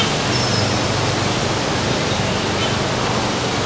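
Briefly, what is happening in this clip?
Wind rustling cottonwood leaves as a steady hiss, with a low hum underneath.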